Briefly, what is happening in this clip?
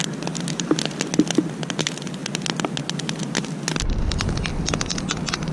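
Campfire crackling.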